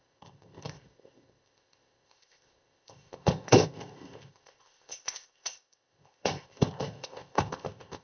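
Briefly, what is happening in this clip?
Hard plastic toy parts clicking, snapping into place and clattering on a table as a Shinkenger origami mecha toy is put together. The clicks come irregularly.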